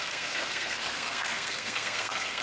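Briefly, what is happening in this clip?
Potatoes sizzling and bubbling in hot oil in the wire basket of a stainless steel electric deep fryer, a steady frying hiss.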